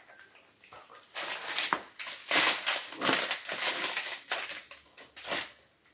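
Plastic crinkling and rustling mixed with small clicks, coming and going for a few seconds from about a second in: Lego pieces and their plastic bags being handled.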